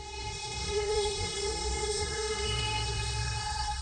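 CNC router spindle running at speed with a steady high whine over a low rumble. Near the end its pitch wavers, then slides down as the spindle spins down at the end of the engraving job.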